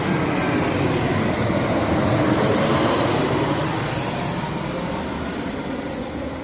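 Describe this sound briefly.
Jet airliner flying low overhead: its engine noise with a high fan whine builds steadily, peaks loud as it passes, and the pitch sweeps down as it moves away.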